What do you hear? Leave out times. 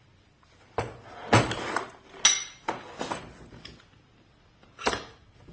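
Trotec PRDS 20-230V electric demolition hammer with a chisel fitted, run in the air in short trigger bursts.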